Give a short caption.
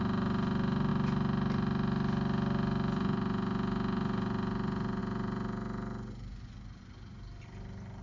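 Electric fuel pump running with a steady buzzing hum as it draws gasoline through a hose.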